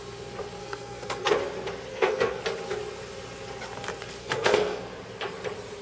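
Tracked hydraulic excavator running with a steady engine and hydraulic tone, broken by several sharp cracks and knocks as its bucket tears into tree roots and earth. The loudest bursts come about one and a half seconds in, just after two seconds, and past four and a half seconds.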